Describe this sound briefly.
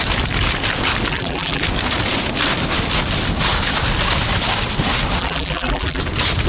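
Strong wind buffeting the microphone, a continuous deep rumble, over a steady rushing hiss of wind and surf on an open beach.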